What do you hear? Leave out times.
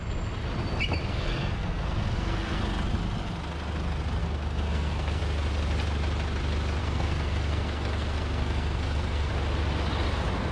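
City street traffic heard from a bicycle-mounted camera, with wind and road noise.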